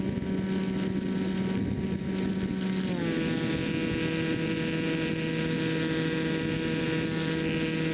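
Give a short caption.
Finwing Penguin FPV plane's electric motor and propeller whining steadily in flight, with a rush of air over the onboard microphone.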